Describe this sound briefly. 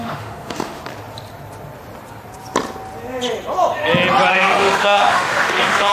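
Tennis rally.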